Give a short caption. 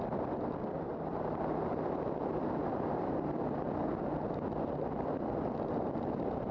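Wind rushing over a helmet-mounted microphone at road speed, over the steady running of a 2007 Triumph America cruiser's 865 cc parallel-twin engine.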